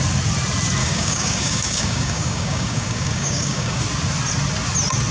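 Outdoor ambience: a steady low rumble under a short, high bird chirp repeated about every two seconds, with one sharp click about four and a half seconds in.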